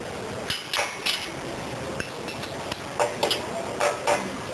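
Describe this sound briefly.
Light metallic clicks and clinks as metal parts are handled and fitted by hand on a brush cutter's gear head: about eight short, irregular taps, a few ringing briefly.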